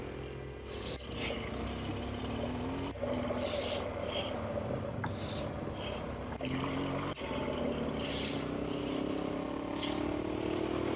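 Motorcycle engines on a gravel track, their pitch rising and falling as the riders open and close the throttle, with tyres crunching over loose gravel. The sound breaks off and changes abruptly three times as the clips are cut together.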